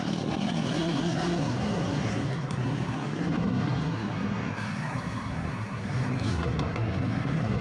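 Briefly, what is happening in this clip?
Steady rushing, rumbling outdoor noise with a low engine-like hum in places.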